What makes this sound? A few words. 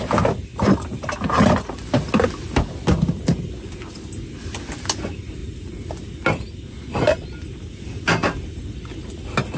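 knocks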